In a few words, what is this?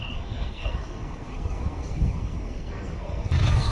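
bird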